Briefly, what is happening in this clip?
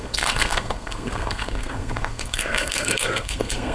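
Cooked crayfish being eaten close to the microphone: shells crack and snap as they are peeled apart by hand, mixed with biting and chewing, in irregular bursts.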